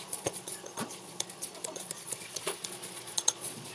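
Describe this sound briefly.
Metal spoon clinking and scraping against a glass mixing bowl as it stirs a wet shredded-cabbage and crab-meat stuffing, in quick irregular clicks.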